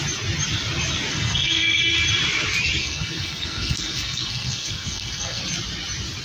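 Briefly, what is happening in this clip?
Birds chirping over a low outdoor background rumble.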